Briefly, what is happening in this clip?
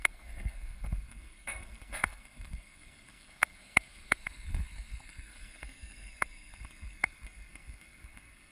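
Mountain bike rattling over brick paving: irregular sharp clicks and clatter as the bike and camera mount jolt over the joints, over a low rumble.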